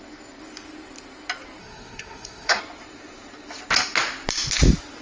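Handling of the hybrid inverter's cover panel as it is being opened: a few faint clicks, then a cluster of sharper clicks and knocks about three and a half seconds in, ending in a dull thump.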